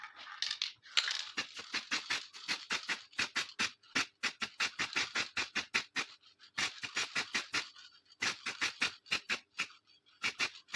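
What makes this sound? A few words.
metal scrubbing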